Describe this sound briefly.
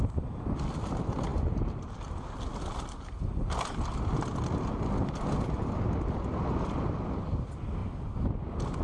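Mountain bike riding fast down a dirt trail, heard through an action camera's microphone: wind buffeting the mic over tyres rolling on dirt and gravel, with frequent sharp rattles and knocks as the bike hits bumps.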